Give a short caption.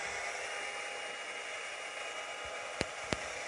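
Handheld electric hair dryer blowing poured acrylic paint outward.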